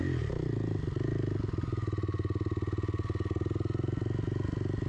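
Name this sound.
motorcycle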